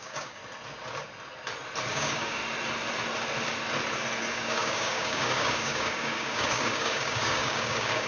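Electric hand mixer running, its twin beaters whisking eggs and sugar in a stainless steel bowl for a sponge batter, beaten until it rises. A steady motor hum that grows louder about two seconds in.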